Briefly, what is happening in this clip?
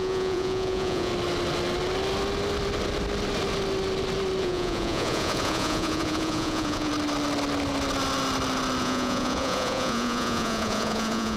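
Racing supersport motorcycle engine run hard, heard onboard: a loud, high-revving note that climbs under acceleration and several times drops sharply and climbs again as the rider shifts and brakes for corners, over steady wind rush on the microphone.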